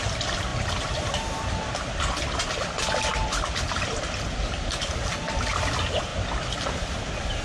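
River water trickling and lapping at the edge of the bank, with scattered small clicks and splashes.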